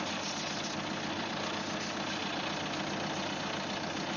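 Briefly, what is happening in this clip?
John Deere tractor's diesel engine idling steadily.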